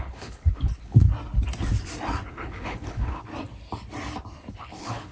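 A golden retriever puppy and a husky puppy play-fighting: heavy dog panting with scuffling and irregular soft bumps of bodies and paws on carpet, the loudest bump a little over half a second in.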